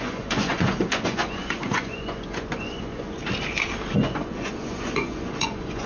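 Spoon clinking and tapping against a bowl and dishes at a table, with a bird chirping a few times in the background.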